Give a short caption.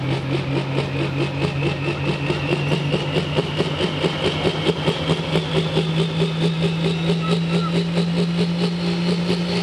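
Turbocharged Super/Pro Stock pulling tractor engine run up at the line, its pitch climbing slowly under a rising whine.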